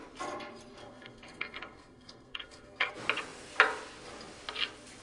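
Light metallic clicks and scraping as the cut-off stub of a smoke tube is worked about inside a steam locomotive boiler, being fished out through the washout hole. A few sharper metal clinks come in the second half, the loudest about three and a half seconds in.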